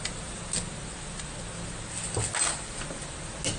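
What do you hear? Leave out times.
Sharp clicks and taps of small hand tools and parts being handled on an opened laptop. About five knocks are irregularly spaced.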